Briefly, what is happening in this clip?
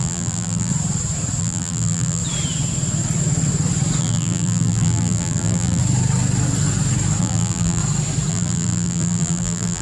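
Outdoor ambience: a steady low rumble under an even, high-pitched drone.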